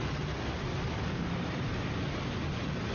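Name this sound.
jet engine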